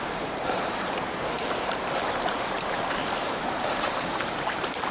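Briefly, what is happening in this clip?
Steady rushing of a shallow, fast-flowing river over a riffle, with scattered small ticks and splashes.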